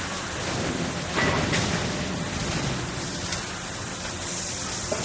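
Steady hissing machine noise from a servo hydraulic press and its hydraulic power unit running, with a louder surge of noise about a second in and a short knock near the end.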